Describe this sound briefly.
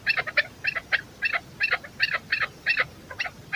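Chukar partridge calling.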